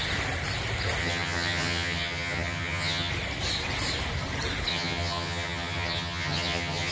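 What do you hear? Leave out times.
Forest stream flowing fast over rocks: a steady rush of running water.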